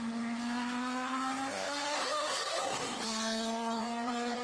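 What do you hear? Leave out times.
Lamborghini Gallardo V10 pulling hard on track, its exhaust note climbing steadily in pitch through a long gear.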